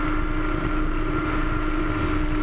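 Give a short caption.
Yamaha sport bike engine running at steady revs under way, heard onboard with the rush of wind. Its pitch sinks slowly over the run.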